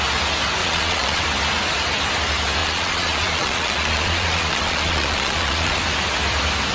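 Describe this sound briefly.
Steady rain falling on a corrugated metal roof, an even hiss over a low rumble.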